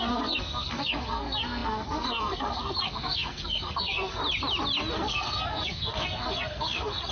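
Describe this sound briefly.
A flock of chickens clucking and calling.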